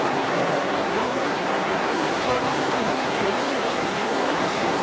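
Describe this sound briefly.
Whitewater rapids of a large river rushing, a steady, even noise of churning water.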